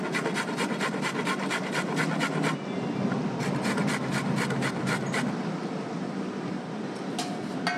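Raw carrot rubbed up and down a stainless steel box grater: quick rasping strokes, about six a second, in a long run, then a second run after a short pause.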